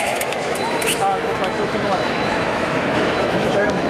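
Background babble of voices in a large hall, with a few sharp clicks in the first second or so from the foil exchange: blades striking and feet landing on the metal piste.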